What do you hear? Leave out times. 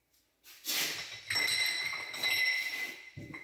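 Tiling work at a backsplash: a series of knocks and scrapes from handling ceramic tiles and tools against the counter and wall.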